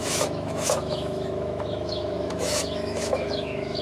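Hand rubbing and scraping on the sandpaper belt and metal tool rest of a Parkside PSBS 240 C2 bench grinder's belt sander, switched off: a few short rasping scrapes.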